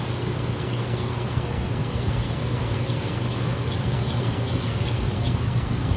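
Outdoor ambience: a steady low hum under faint background hiss, with a few faint, short, high chirps in the middle. A brief click comes just before the end.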